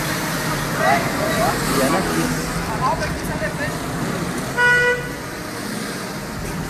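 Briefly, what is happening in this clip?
Busy street commotion: vehicle engines and traffic noise under scattered shouting voices.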